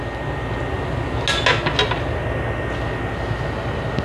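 Metal utensils clinking against a steel cooking pan: a short cluster of sharp clinks about one and a half seconds in and a lighter one near two seconds, over a steady low hiss.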